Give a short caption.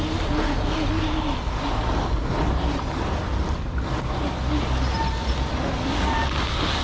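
Wind rushing over an action camera's microphone while an electric mountain bike rolls over a concrete car park deck: a steady rushing noise with a low rumble from the tyres.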